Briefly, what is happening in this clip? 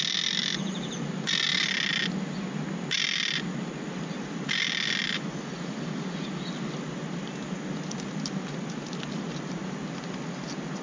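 Monk parakeets giving harsh, grating squawks: a single call.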